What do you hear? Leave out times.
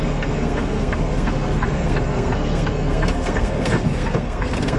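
Semi truck's diesel engine running as it drives slowly, heard from inside the cab: a steady low rumble.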